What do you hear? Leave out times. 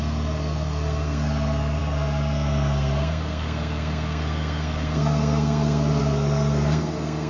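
Diesel engine of a JCB 3DX backhoe loader running under load as it digs and loads soil, its note shifting up and down as the hydraulics work.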